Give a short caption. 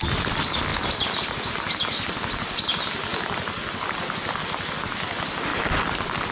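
Birds chirping in quick, repeated short notes, some sweeping upward, over a steady patter of rain.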